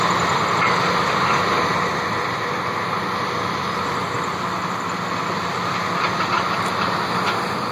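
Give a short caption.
Steady drone of farm machinery engines, a beet truck and a tractor-drawn sugar beet harvester working the field, with a couple of faint knocks.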